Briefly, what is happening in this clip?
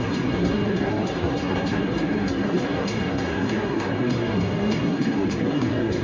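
Freight cars of a long Union Pacific mixed freight train rolling past close by: a steady rumble and clatter of steel wheels on rails, with a steady high ringing tone above it.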